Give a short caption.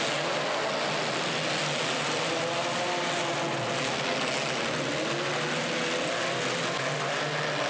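Many stock-mini demolition derby car engines revving and running at once, a loud, continuous din whose pitch keeps rising and falling as the drivers rev.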